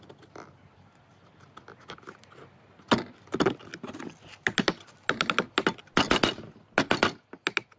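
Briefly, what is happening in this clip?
A hammer tapping small nails into thin wooden birdhouse slats, in clusters of quick sharp strikes, some in rapid runs.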